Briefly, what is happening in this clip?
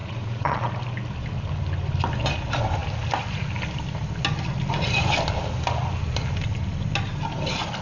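A spoon stirring and scraping through chicken and masala in a metal pot as whisked yogurt is mixed in, with light sizzling, several sharp clicks of the spoon against the pot, and a steady low hum underneath.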